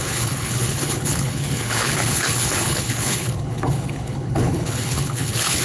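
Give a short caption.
Aluminium foil crinkling as a foil-wrapped packet is opened by hand: irregular crackles.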